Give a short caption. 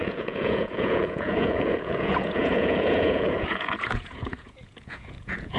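Lake water sloshing and splashing against an action camera held at the waterline and dipped under the surface.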